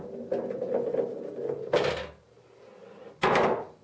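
A 2 1/16-inch snooker ball running through the ball-return runs of a UK pool table: a knock as it enters, a rolling rumble, another knock about two seconds in, then a loud clack near the end as it drops into the ball compartment. It passes through freely.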